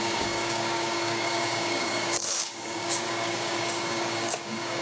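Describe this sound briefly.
Square steel tubing and steel plate being handled and set in place on a steel welding table, with intermittent scraping and knocking of metal on metal over a steady hum.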